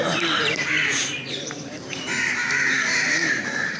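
Birds calling, the longest call about two seconds in, over low voices talking, with a single sharp click about a second in.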